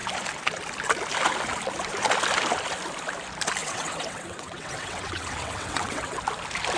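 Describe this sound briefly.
Small waves lapping and splashing against a rocky shoreline: a steady wash with scattered little splashes.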